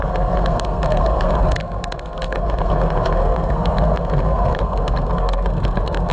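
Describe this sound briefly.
Steady wind rush on the microphone of a camera riding on a moving road bike, with tyre noise from the asphalt and frequent short crackles from buffeting and road texture.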